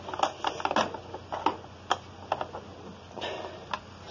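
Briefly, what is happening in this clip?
Fingers clicking and picking at the plastic underside of a Toshiba Portégé R700 laptop while trying to pry a part loose: irregular sharp clicks and taps in clusters.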